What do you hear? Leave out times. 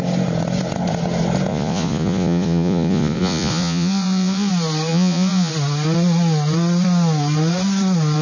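Two-stroke gasoline chainsaw running at high revs and cutting through coconut palm trunk, its pitch wavering as the chain loads up in the wood.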